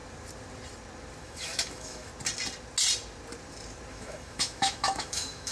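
Metal hand tools clinking and knocking: a few separate knocks, the loudest about three seconds in, then a quick run of clinks near the end, some with a short ring.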